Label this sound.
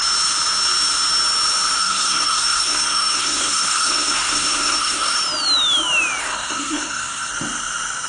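dental drill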